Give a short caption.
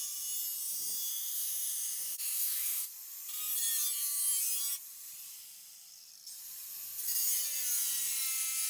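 Angle grinder cutting lengthways through a metal repair panel for a VW T4 sliding-door sill, trimming off a surplus lip. It runs as long stretches of harsh cutting noise over the motor's whine.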